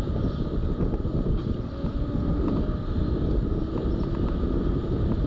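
Steady wind rumble buffeting the microphone while riding a Zooz electric bike, with road noise underneath.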